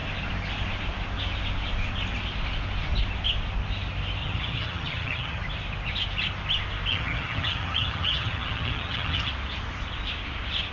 Binlang Rd., Beinan Township - in the woods
Stepping on leaves, Birds singing, Traffic Sound, Zoom H6 M/S